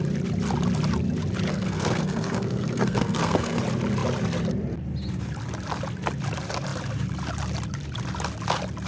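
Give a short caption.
Gritty clay chunks crumbled by hand into a tub of water: dry grit pouring and trickling into the water with dense crackling and many small clicks.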